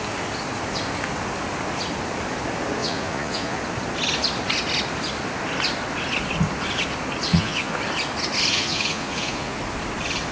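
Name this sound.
birds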